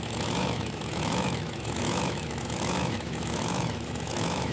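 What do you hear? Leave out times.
Nostalgia funny car's drag racing engine idling with a lumpy, pulsing rhythm.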